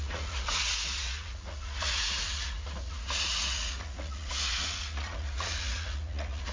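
Glover steam locomotive working slowly, steam hissing out in regular bursts about once every second and a quarter, over a steady low rumble.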